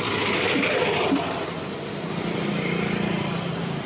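Street traffic with a motor vehicle engine, likely a motorbike, running close by and growing louder through the second half. Two short clicks about a half and one seconds in.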